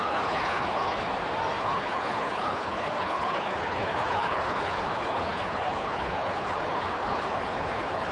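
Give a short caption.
Ballpark crowd noise: a steady hubbub of many indistinct distant voices, with no commentary over it.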